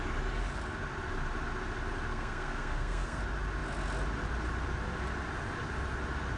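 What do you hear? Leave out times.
Steady engine and road noise heard from inside a slowly moving vehicle, with a low rumble that swells briefly a couple of times.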